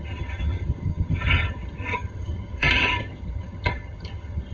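Iron tawa being handled over a gas stove burner: soft bumps and scrapes, then a sharp metallic clack with a short ring about three seconds in as the griddle knocks against the burner's pan supports. A couple of faint ticks follow.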